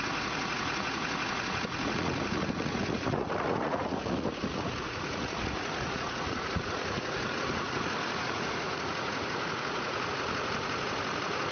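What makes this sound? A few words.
diesel engine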